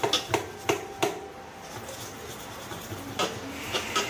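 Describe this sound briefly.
A bottle brush scrubbing the inside of a metal water bottle, its stick knocking and rattling against the neck in quick strokes.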